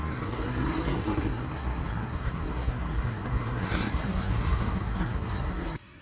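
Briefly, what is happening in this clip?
Loud road and wind noise inside a car travelling fast.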